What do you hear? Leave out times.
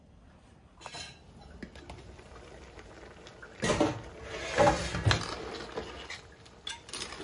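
Metal spoon stirring crab curry in a large aluminium pot, scraping and clinking against the pot and the crab shells in repeated strokes.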